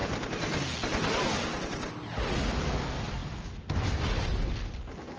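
Warplanes strafing at low level: rattling machine-gun fire and a plane's sound falling in pitch as it passes, then a heavy explosion about four seconds in.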